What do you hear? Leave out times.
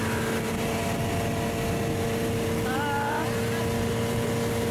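Motorboat engine running steadily at towing speed, with wind and rushing water.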